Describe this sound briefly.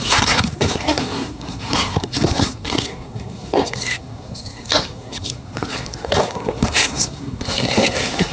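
Cobbler working a leather shoe by hand.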